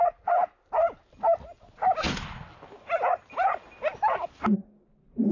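Hunting hound barking rapidly at a cornered wild boar, about two to three barks a second, with one sharp bang about two seconds in. A deeper call follows near the end.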